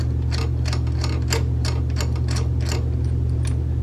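Light, irregular clicking, about two or three clicks a second, from a spark plug socket and extension being turned by hand to back a long-threaded spark plug out of the cylinder head. A steady low hum runs underneath.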